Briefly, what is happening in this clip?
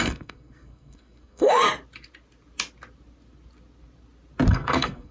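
Scattered handling noise of small objects and packaging: rustles, taps and clicks.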